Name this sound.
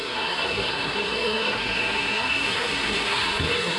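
vacuum cleaner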